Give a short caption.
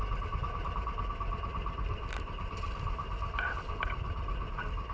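Small fishing boat's engine running steadily.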